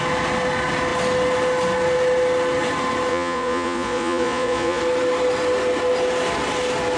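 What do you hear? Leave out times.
Freight train hauled by a Pesa Gama electric locomotive running past at close range with a long line of covered hopper wagons.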